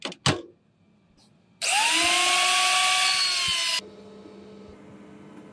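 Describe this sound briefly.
Sharp metallic clicks and knocks as steel jack parts and a rod end are handled and fitted together.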